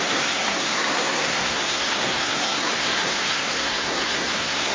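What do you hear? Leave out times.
Steady rain falling, a constant even hiss of rainfall on the street and rooftops.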